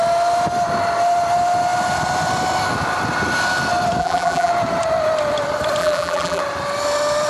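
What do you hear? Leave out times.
Sur-Ron X electric dirt bike under way, fitted with a chain conversion in place of its stock primary belt.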